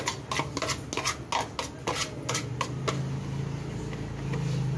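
Cooking oil heating in a steel kadai, crackling with a quick run of sharp pops that thins out after about three seconds. A low steady hum comes in about three seconds in.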